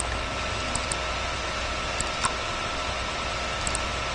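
Steady background hiss and low hum, with faint pairs of small clicks about every second and a half.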